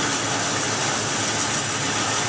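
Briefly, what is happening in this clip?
Vertical metal-cutting bandsaw running steadily, its blade cutting down through a metal workpiece.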